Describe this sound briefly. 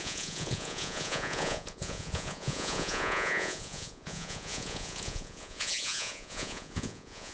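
Plastic wrap crinkling and rustling while white foam packing blocks rub and scrape as they are pulled off a new popcorn machine during unpacking.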